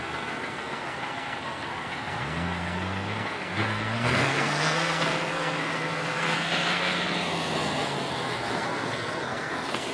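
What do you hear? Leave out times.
Off-road 4x4's engine revving up and easing off over and over as the vehicle works through deep snow, short of traction without a differential lock.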